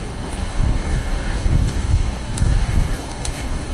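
Handling noise from a spiral-bound notebook being held and leafed through close to the microphone: irregular low bumps with a faint paper rustle and a few faint ticks.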